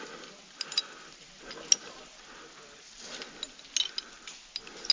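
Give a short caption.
Sharp metallic clicks and clinks of climbing carabiners being handled and clipped at the top anchor, over a climber's heavy breathing after the climb.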